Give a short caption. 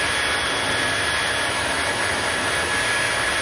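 Handheld hair dryer running steadily: a constant rush of blown air with a thin, steady high whine from its motor.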